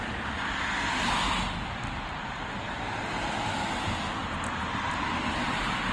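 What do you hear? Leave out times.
Road traffic: cars passing along a multi-lane street, a steady hiss of tyres and engines that swells gently as each car goes by.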